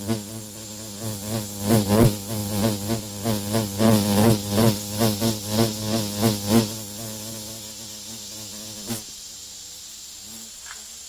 blue mud-dauber wasp
These mud daubers are plentiful around here. This one is building a nest in the garage. I'm sure it'll be packed with spider meals very soon.
Sphecidae, buzzing, wasp, building, Mud-dauber, working, Crabronidae, dirt-dauber, insect, nest